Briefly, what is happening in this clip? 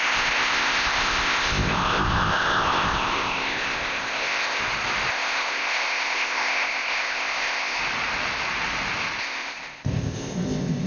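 Heavy rain pouring steadily onto streets and pavement.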